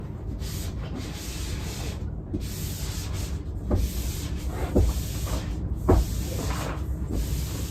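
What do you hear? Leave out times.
Peel-and-stick wallpaper being pressed and smoothed onto a wall by hand: irregular rustling and rubbing, with scattered light knocks and bumps.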